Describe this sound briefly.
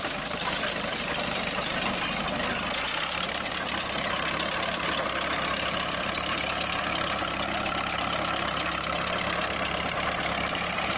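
Caterpillar Twenty crawler tractor's four-cylinder engine running steadily as the tractor drives over dirt.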